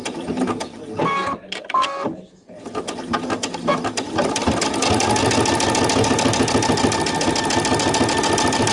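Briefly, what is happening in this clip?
Brother Innov-is V5 computerised sewing machine stitching through fabric.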